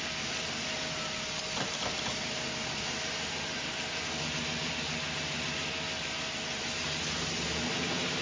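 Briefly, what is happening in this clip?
502 big-block V8 in a 1937 Ford hot rod driving in gear, heard from inside the cabin.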